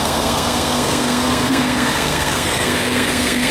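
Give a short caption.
Radio-controlled model warbird's motor and propeller running.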